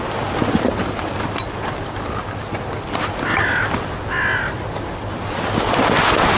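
Two harsh caws from a hooded crow, about three and a half and four and a half seconds in. A sharp click comes about one and a half seconds in, and a rustling builds near the end.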